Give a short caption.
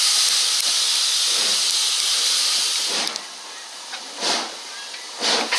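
LMS Black Five 4-6-0 steam locomotive starting away with its train.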